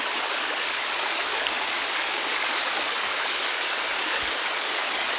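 Steady running water, an even rushing sound like a small stream pouring into a pond.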